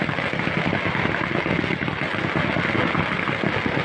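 Fireworks display firing a dense barrage of comets and crackling stars: a continuous run of rapid pops and crackles with no break.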